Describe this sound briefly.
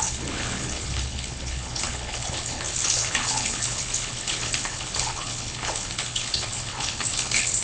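Breaded gluten pieces deep-frying in hot oil in a wok.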